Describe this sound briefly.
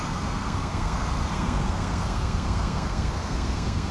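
Ocean surf washing below the cliffs, mixed with wind rumbling on the microphone.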